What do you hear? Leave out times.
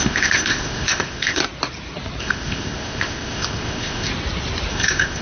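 A cat crunching dry kibble taken piece by piece from a hand.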